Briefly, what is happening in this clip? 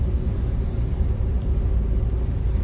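Steady low rumble of engine and road noise inside a lorry's cab at motorway speed, with a faint steady hum.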